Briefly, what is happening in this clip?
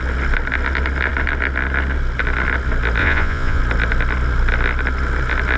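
Vehicle engine running with a low, steady hum as it drives a rough, stony dirt track, its pitch stepping up and down now and then. Frequent short knocks and rattles come from the bumpy ground, heard close from the bonnet.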